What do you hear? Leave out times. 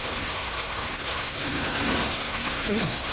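Water jet from a hose spray nozzle hissing steadily as it washes an air conditioner's coils and housing.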